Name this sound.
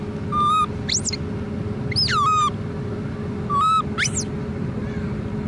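monkey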